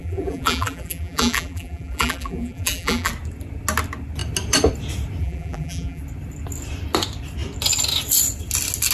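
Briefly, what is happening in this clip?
Scattered sharp clicks of a metal spoon against a glass bowl of chopped tomatoes.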